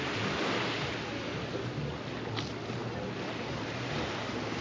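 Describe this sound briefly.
Sea surf breaking and washing up on a sandy beach, with wind on the microphone.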